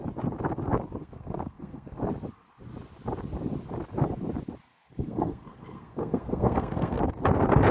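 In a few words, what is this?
wind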